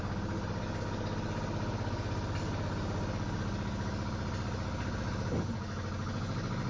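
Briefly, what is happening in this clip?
A small boat's engine running steadily at an even speed, a continuous mid-pitched drone with a fast regular beat.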